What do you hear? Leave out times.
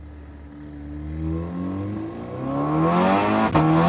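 Tuned Škoda Octavia vRS 245's turbocharged 2.0-litre four-cylinder accelerating hard in two pulls. Its note rises through the revs and drops sharply at each quick upshift of the DSG gearbox, with a short sharp crack at some of the shifts.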